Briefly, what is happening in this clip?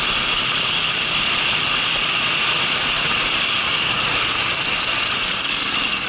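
Enduro dirt bike engine running under throttle on a rough dirt track, with wind rushing over the helmet-mounted microphone.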